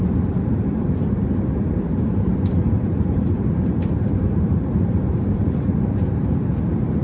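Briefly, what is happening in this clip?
Airbus A380 cabin noise in flight: a steady, loud low rumble of airflow and engines, with faint light ticks now and then.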